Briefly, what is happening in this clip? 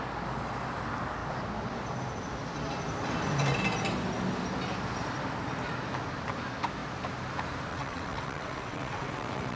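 City street traffic heard from a moving bicycle.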